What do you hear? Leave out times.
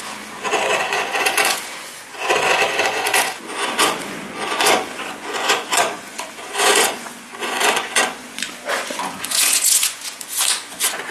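Hand carving gouge slicing into a wooden bowl blank: a long run of uneven scraping cuts, some short and crisp.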